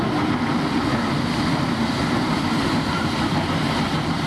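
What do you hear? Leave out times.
Inside the cab of steam locomotive #734, a 2-8-0 Consolidation, working up a grade. The engine and its running gear make a loud, steady din that does not let up.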